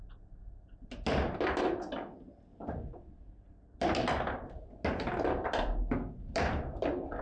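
A foosball table in play: a run of sharp knocks as the ball is struck by the plastic figures and bangs against the table and rods. There is a quick cluster about a second in, then a longer run of knocks from about halfway to near the end.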